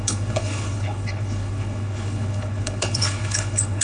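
Small sharp clicks of a precision screwdriver and its metal bits against an opened iPhone 7: one near the start, then a quick cluster in the last second, over a steady low hum.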